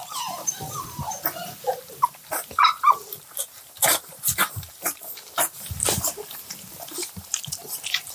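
Three-week-old German Shorthaired Pointer puppies lapping and licking at soft puppy mush: many small wet clicks and smacks, with brief whimpering squeaks now and then.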